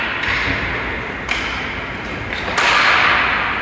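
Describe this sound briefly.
Ice hockey play in a rink: a string of sharp stick-and-puck impacts, about six of them, each echoing and dying away.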